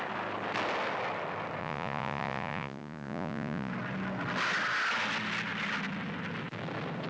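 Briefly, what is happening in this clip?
Propeller fighter aircraft engines running steadily, with a rushing noise over them that shifts in strength several times.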